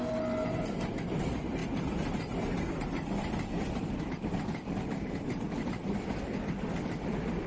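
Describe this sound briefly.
A freight train hauled by an electric locomotive passes close by.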